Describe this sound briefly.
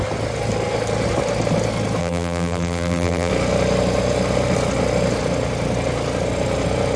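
2005 Honda FourTrax ATV engine running steadily as the quad is ridden at low speed.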